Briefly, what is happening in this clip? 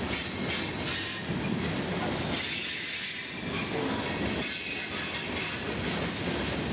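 Freight train cars rolling past close by: a steady rumble of steel wheels on the rails with clicking over the rail joints.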